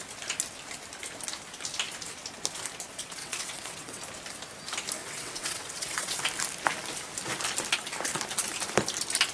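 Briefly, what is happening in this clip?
Light rain pattering on forest leaves.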